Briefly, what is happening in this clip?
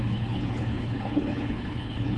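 Freight train passing over a level crossing: the diesel locomotive's low engine rumble fades as it moves off, under the steady rolling noise of covered freight wagons.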